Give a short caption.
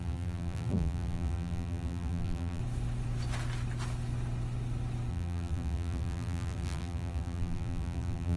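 Steady low hum.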